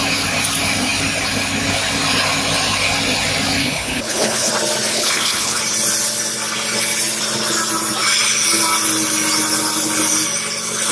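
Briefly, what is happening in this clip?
Belt grinder running as a steel knife blade is pressed against the abrasive belt, a continuous hissing grind over the motor's steady hum.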